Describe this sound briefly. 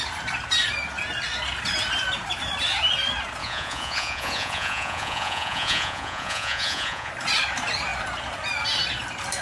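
Harzer Roller canaries singing together in a continuous, dense chorus of rolls and trills, with many songs overlapping.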